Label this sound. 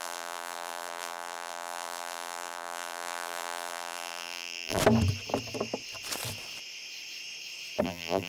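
crickets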